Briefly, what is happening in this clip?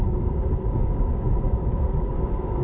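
Steady rush of wind over an action camera's microphone on a moving road bike, mixed with road bike tyres humming on asphalt.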